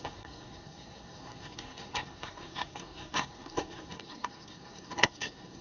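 A plastic spoon tossing sliced bitter gourd, tomato and onion in a plastic tray: irregular clicks and scrapes, the loudest knock about five seconds in.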